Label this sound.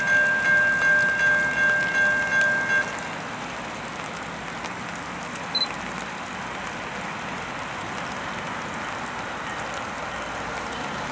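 crossing bell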